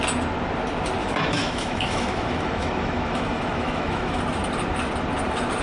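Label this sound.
clink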